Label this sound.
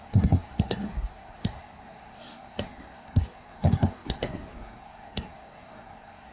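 computer mouse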